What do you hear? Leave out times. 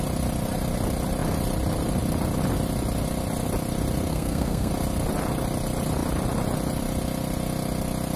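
Small gasoline engine of a motorized outrigger fishing boat running steadily at an even speed.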